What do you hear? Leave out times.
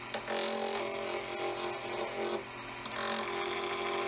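A freshly sharpened 3/4-inch Robert Sorby skew chisel shaving a square wooden blank round on a spinning lathe.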